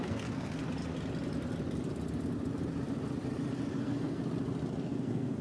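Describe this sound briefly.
A procession of motorcycles, largely V-twin cruisers, riding slowly past one after another with their engines running steadily at low revs.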